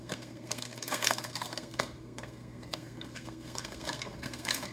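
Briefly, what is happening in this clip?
Hands handling a trading-card pack wrapper and the cards inside: irregular light clicks and crinkles, with a faint steady low hum underneath.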